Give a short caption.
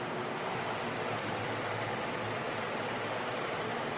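Steady, even rushing of water in a fish tank, the sound of the aquarium's water circulation and aeration.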